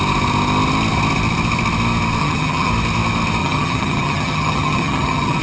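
ATV engine running faintly and steadily, with no revving, as the quad crawls through a muddy water pit.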